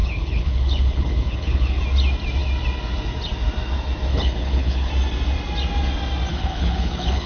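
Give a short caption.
New York City subway train running through the station with a steady deep rumble and scattered wheel clicks.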